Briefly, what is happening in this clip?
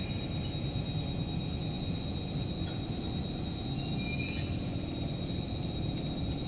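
Inside a Kawasaki Heavy Industries C151 metro car standing at a platform: a steady low rumble with a steady high whine.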